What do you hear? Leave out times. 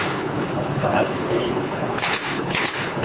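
Staple gun firing staples in quick runs of sharp snaps with short pauses between, fastening wire mesh to a wooden frame.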